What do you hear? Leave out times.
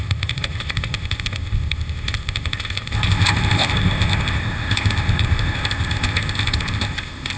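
1992 Ford F-150 Flareside's V8 engine running low and steady as the 4x4 truck crawls over rough trail, heard from outside the cab.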